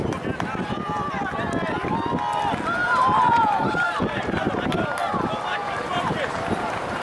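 Several people's voices talking and calling out at once, overlapping and unintelligible, outdoors at a soccer match.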